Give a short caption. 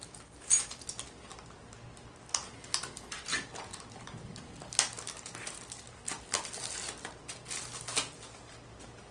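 Stiff clear plastic trading-card pack being worked open by hand: an uneven run of sharp crinkling crackles and clicks.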